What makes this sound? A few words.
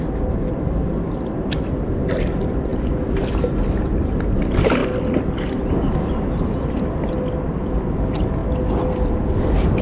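splashing water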